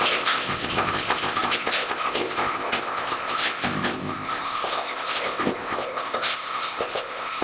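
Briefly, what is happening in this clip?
A pedestal spot welder clacking shut again and again on sheet-steel gas stove bodies, with many short sharp clicks over a steady high hum and the continuous noise of other factory machinery.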